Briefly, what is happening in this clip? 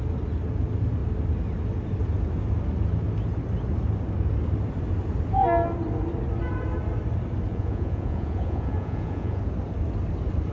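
Steady low outdoor rumble with wind at an elevated rail platform.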